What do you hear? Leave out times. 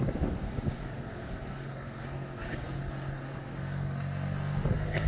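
Autogyro's rear-mounted engine turning its pusher propeller.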